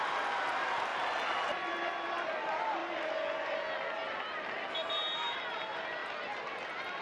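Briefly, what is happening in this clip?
Stadium crowd cheering and shouting as a goal is celebrated, a mass of overlapping voices that slowly dies down.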